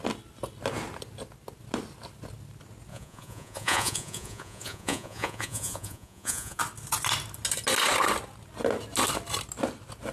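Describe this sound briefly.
Biting and chewing of water-soaked terracotta clay pieces: irregular crisp crunches.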